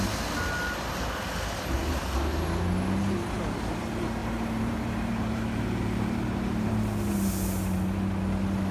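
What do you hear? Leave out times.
Caterpillar 336E excavator's diesel engine working under hydraulic load, its pitch rising and falling as the boom and bucket swing and dig.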